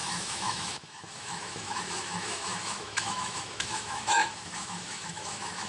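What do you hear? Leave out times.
Butter and flour sizzling in a frying pan as a metal spoon stirs them into a roux, with a steady frying hiss and now and then a sharp clink of the spoon against the pan.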